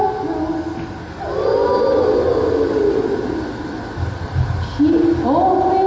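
Call-and-response singing: a woman sings a line, then a group of young children answers together with a long, drawn-out note that swoops up and down in pitch. The children come in again near the end.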